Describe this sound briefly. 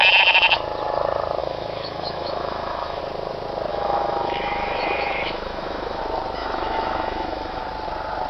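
Castlemilk Moorit sheep bleating.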